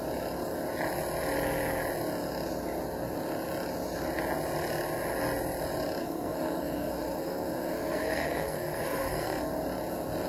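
Built-in fold-away milk frother of a Ninja CFN601 coffee system, its small motor spinning the whisk in a glass of milk with a steady, even hum.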